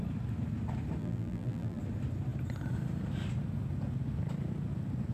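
Motorcycle engine running steadily at low speed in slow city traffic, a low, evenly pulsing drone, with faint passing-traffic noise over it.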